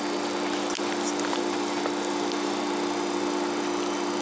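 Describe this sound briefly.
A fork moving through wet vegetable puree in a metal bowl.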